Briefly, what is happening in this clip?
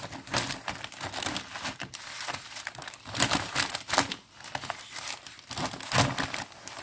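Small plastic sachets of diamond painting drills crinkling and rustling in uneven bursts as they are handled and packed back into their bag.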